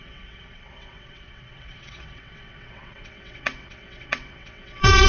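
Two small clicks, then near the end a loud horn toot lasting about a second, a single steady pitch.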